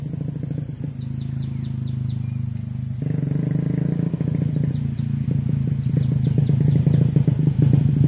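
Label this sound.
motorcycle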